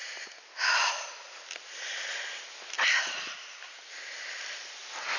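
A person breathing hard while walking uphill, with three loud breaths: about a second in, about three seconds in, and a longer one near the end.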